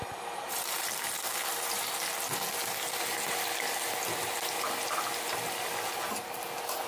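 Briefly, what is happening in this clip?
Chopped raw jackfruit sizzling in hot oil in a stainless steel kadhai.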